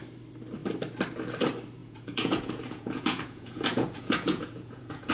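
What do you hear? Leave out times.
Irregular light clicks and taps of an eyeshadow compact and makeup brush being handled, over a faint low hum.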